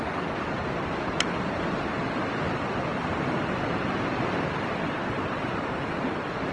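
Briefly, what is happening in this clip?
Steady rushing of river rapids, an even roar of fast water.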